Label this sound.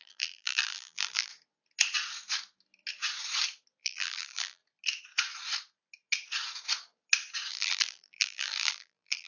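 vegetable peeler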